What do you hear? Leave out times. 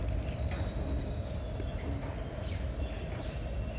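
Passenger train coaches rolling slowly past: a steady low rumble of wheels on the rails, with thin high-pitched wheel squeal over it.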